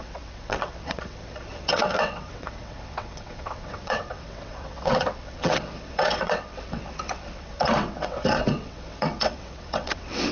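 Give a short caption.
A wrench working the brass valve retaining nuts of a YELLOW JACKET TITAN refrigeration manifold loose, with the metal manifold and tools knocking on the bench: an irregular scatter of sharp metallic clicks and clanks.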